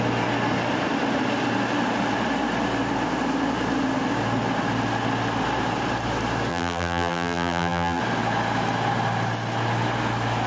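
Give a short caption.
CrossCountry Voyager diesel multiple unit running in along the platform and drawing to a stand, its underfloor diesel engines running with a steady low hum.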